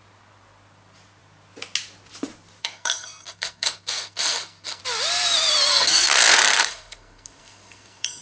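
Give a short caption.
Tool work on a bike's disc brake caliper mount: a string of sharp clicks and knocks.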